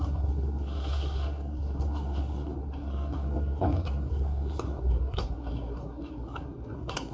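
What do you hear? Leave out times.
A person chewing a mouthful of grilled turkey wrap close to the microphone, with soft wet mouth clicks scattered throughout.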